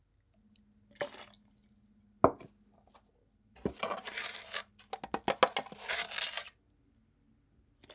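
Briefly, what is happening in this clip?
Drink-making sounds in separate bursts: ingredients poured and spooned into a plastic blender jar over banana chunks, with small clinks and knocks of cups and the jar.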